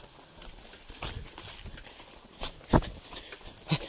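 Footsteps on a rough, overgrown path: irregular thumps and scuffs, the loudest a little before three seconds in.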